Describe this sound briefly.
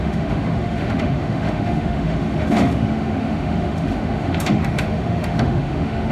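A few sharp knocks and clatters, with lighter clicks between them, as a gas furnace's collector box is worked loose and pulled off. A steady machine hum runs underneath.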